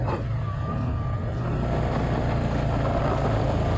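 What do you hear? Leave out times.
The single-cylinder engine of a 2007 Yamaha Kodiak ATV running steadily under load as it pushes deep snow with a plow blade.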